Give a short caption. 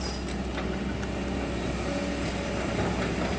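Kobelco SK200 hydraulic excavator's diesel engine running steadily under load as it digs soil, with scattered sharp clanks and scrapes from the bucket working the dirt.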